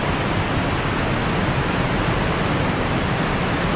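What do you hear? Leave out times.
Steady, unbroken rush of falling water from a waterfall.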